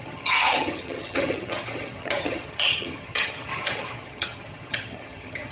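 Crunching and chewing of crisp puffed corn-stick snacks: irregular sharp crunches, the loudest in the first few seconds, thinning out to a few faint ones.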